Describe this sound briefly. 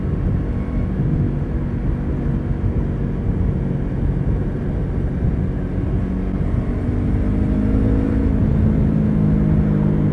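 Yamaha R3's 321 cc parallel-twin engine through an unbaffled Akrapovic carbon slip-on exhaust, heard while riding.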